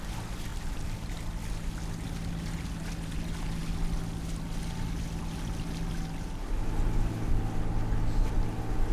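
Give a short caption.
Catamaran motoring on calm water: a steady engine hum with water rushing along the hulls.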